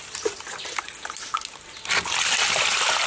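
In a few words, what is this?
pouring water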